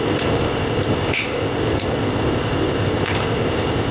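Four short, sharp clicks from a small lighter being struck and handled against grosgrain ribbon to heat-mark it, the loudest just over a second in, over a faint steady hum.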